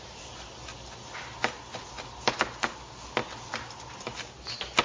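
Kitchen utensils and cookware being handled: scattered light clicks and taps, about eight of them, over a steady low hum.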